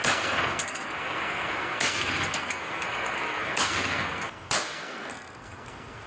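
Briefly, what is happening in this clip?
M-4 carbine firing 5.56 mm rounds.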